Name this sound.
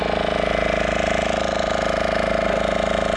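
boat engine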